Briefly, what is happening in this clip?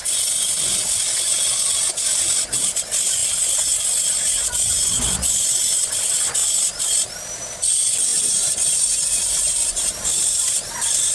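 Electric arc welding on steel tubing: a steady sizzling hiss, broken by a few short pauses where the arc stops and is struck again.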